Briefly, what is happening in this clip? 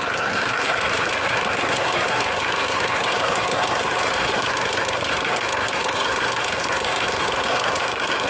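2008 Mitsubishi Strada Triton GLS four-cylinder diesel idling roughly with a rapid tak-tak-tak knock. The knock goes on while the injectors are unplugged one at a time, still present with injector No. 2 cut out; the mechanic suspects injector No. 1 is at fault.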